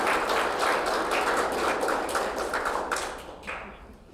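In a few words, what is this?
applause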